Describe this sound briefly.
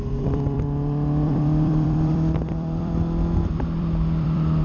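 A Honda CBR650 inline-four sportbike engine running under way at steady road speed.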